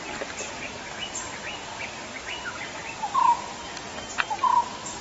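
Birds chirping and calling in a steady scatter of short, high notes, with two louder short calls about three and four and a half seconds in.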